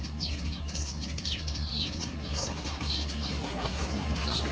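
Birds chirping: a steady run of short, high chirps that slide downward, several a second, over a steady low rumble.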